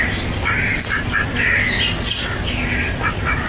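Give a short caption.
Mallard ducks quacking repeatedly.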